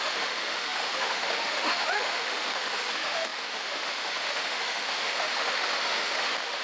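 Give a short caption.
Steady heavy rain falling on forest leaves, an even hiss throughout.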